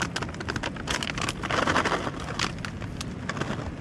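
Plastic snack packet crinkling as it is handled and shaken, in irregular crackles with a denser rustle about two seconds in.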